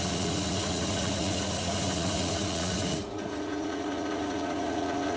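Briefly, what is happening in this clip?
Myford ML7 lathe driving an insert milling cutter that is milling the hard steel shank of a turning tool, a steady loud cutting noise over the lathe's running whine.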